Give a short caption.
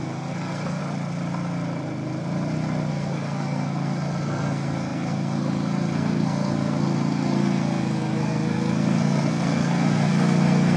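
Honda Rincon ATV's single-cylinder engine running steadily as the quad is ridden slowly through mud and water.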